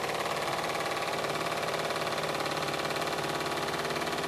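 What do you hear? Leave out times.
Small model horizontal steam engine running on live steam, with fast, even exhaust beats and steam hissing from leaks, including holes in its gland chamber.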